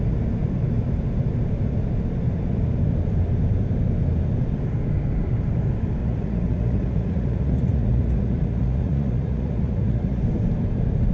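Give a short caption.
Steady low engine and road rumble of a car driving slowly, heard from inside the cabin, with a few faint ticks.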